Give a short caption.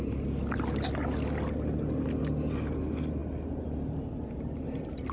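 Steady low rumble of shallow river water around a wading person, with scattered sharp clicks of pebbles knocking together as a hand rummages through the stony riverbed.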